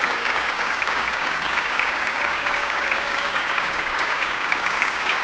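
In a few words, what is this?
audience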